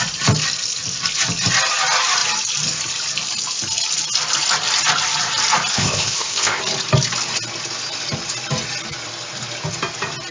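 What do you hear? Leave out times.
Kitchen tap running into a cast iron pan and a stainless steel sink while the pan is scrubbed by hand with a chain mail scrubber.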